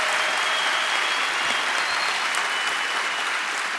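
Large audience applauding in a hall, a dense steady clapping that eases off toward the end.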